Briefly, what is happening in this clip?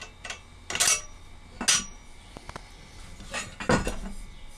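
Scattered metal clinks and knocks as a metal pitch control rod tube is worked onto the lower end of a homebuilt airplane's control stick on a wooden bench.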